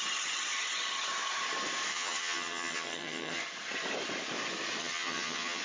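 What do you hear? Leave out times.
Steam locomotive getting under way.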